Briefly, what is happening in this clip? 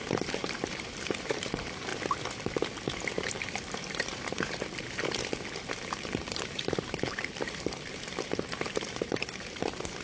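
Steady rain falling, with many separate drops striking close by at an uneven rate.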